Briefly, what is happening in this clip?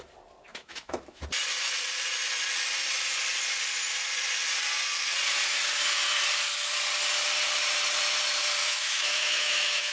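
A few sharp metal clicks and a snap as a steel pin rod is broken off in a hand cutting jig.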